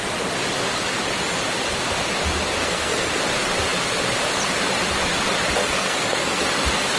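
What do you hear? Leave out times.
Mountain valley stream flowing: a steady rush of water.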